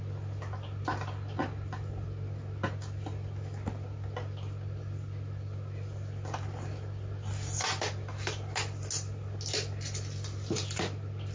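Scattered clicks and taps of a clear plastic display box being handled and pried open, with a run of sharper clicks and crinkling from about seven and a half to ten and a half seconds in. A steady low hum lies under it throughout.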